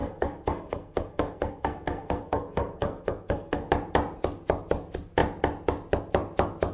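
Steel cleaver rapidly mincing a meat mixture with herb leaves on a wooden cutting board: even chopping strokes at about five a second.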